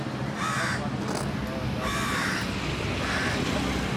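A crow cawing three times, each caw short and harsh, about a second apart. A short clink sounds between the first two caws.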